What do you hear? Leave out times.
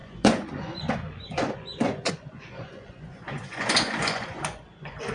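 Plastic baby walker pushed by its handle over a tiled floor, its small plastic casters rattling and clattering.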